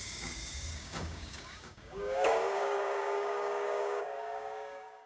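Steam locomotive letting off a loud hiss of steam, then its chime whistle sounds a chord of several notes about two and a half seconds in, swooping up at the start and held for about three seconds before cutting off.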